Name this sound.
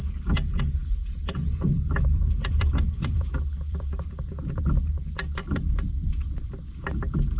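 boat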